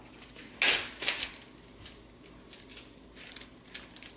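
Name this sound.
plastic bag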